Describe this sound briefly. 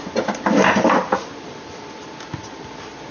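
A hardcover portfolio being handled on a hard countertop.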